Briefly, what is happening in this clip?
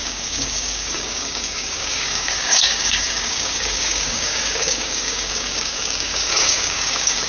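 Panko-coated croquettes frying in a pan of hot oil: a steady, faint sizzle with a few short crackles.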